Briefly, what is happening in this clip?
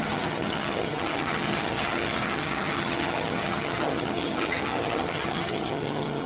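Upright vacuum cleaner running over a shag rug and sucking up a crunchy mix of small plastic bottle caps and beads, with dense rattling and crackling over a steady motor hum.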